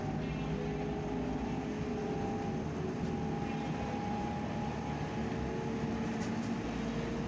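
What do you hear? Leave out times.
Electric train running along the line, heard from inside the carriage: a steady rumble of wheels on track with a motor whine that drifts slowly up and down in pitch.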